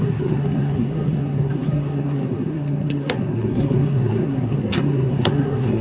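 Steady cabin hum of a jet airliner rolling along the runway: engine and airflow noise heard from inside the cabin, with a few faint clicks scattered through it.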